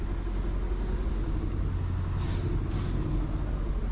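Concrete mixer truck running steadily while it discharges concrete into the formwork: a steady low rumble, with two brief hissing sounds a little past the middle.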